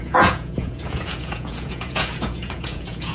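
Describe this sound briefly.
Soft rustling of plush fleece fabric and plastic wrap being handled.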